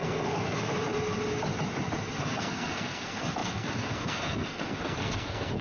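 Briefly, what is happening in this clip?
Kintetsu limited express electric train pulling out of the station.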